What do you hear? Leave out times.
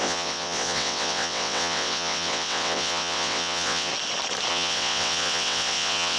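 Distant New Year's fireworks: a dense, irregular run of sharp pops and crackles, over a steady high-pitched whine in the background.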